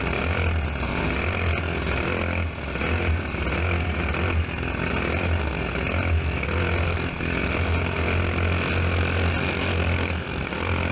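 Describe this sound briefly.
Single-cylinder Briggs & Stratton flathead kart engine racing hard, heard from on board: its pitch climbs as it revs out along the straights and drops back into the turns, over and over.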